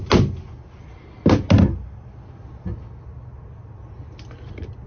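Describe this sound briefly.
Soft-faced mallet knocking on a plastic tapping block to drive vinyl click-lock floor planks together at their joints.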